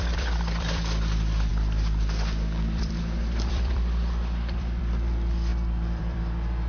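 Small engine running steadily, with scattered clatters and knocks over it.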